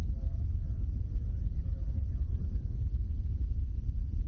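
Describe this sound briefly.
Distant Soyuz rocket in flight, a steady deep rumble.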